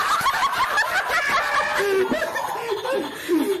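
Several men laughing together, with quick repeated ha-ha bursts in the first half and a few drawn-out laughing voices after.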